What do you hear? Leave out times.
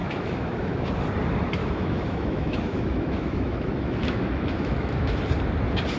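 Steady low rushing noise of ocean surf and wind, with a few light clicks of footsteps on sand and small stones.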